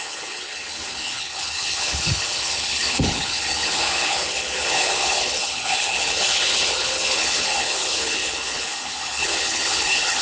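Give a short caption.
Cordless circular saw running steadily under load as it cuts through a water-damaged particle-board subfloor.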